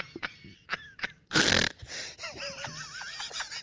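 Two people laughing hard and breathlessly: wheezing breaths and gasps, a loud sharp intake of breath about one and a half seconds in, then a high, wavering squeal of laughter.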